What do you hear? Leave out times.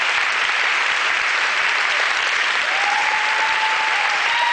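Audience applauding steadily.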